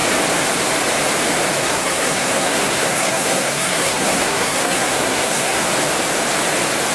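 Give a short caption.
Heavy rain falling steadily, with water pouring off the roof eaves onto the paving and plants.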